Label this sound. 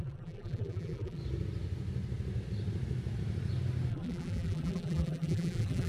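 engine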